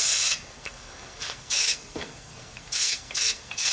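Aerosol spray paint can sprayed in short hissing bursts onto the water in a tub, laying down paint for hydro dipping: five bursts, the first the longest at about half a second, then one short one and three quick ones near the end.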